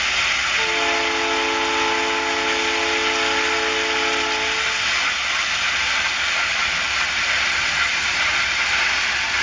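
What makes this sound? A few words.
train horn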